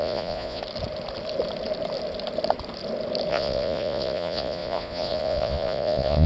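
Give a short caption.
Water sloshing and gurgling against a camera held underwater.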